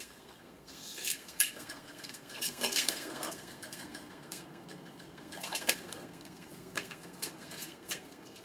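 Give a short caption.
Blue-and-yellow macaw bathing in a metal tub: water splashing as it ducks and flaps.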